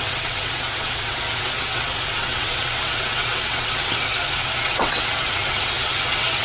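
Onion and hosta leaves sizzling steadily in hot oil in a frying pan, with a single sharp click about four and a half seconds in.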